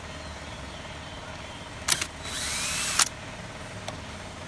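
Cordless drill-driver backing out a pump mounting screw: a click, then a short run of under a second of motor whine that rises and falls in pitch, about two and a half seconds in. A steady low hum runs underneath throughout.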